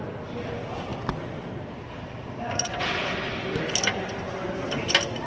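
Ratchet wrench clicking in scattered single and paired clicks as it turns the adjusting bolt of an Eaton Fuller Easy Pedal heavy-truck clutch, held released by the pressed pedal, to take up the clutch adjustment.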